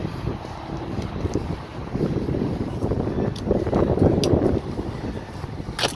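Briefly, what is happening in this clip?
Wind buffeting the microphone.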